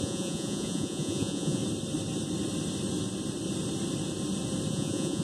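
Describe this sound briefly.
Steady cabin noise of a Boeing 777-300ER on approach, heard from a window seat beside the engine: the GE90-115B turbofans running and air rushing past the fuselage as an even roar, with faint tones that drift slightly in pitch.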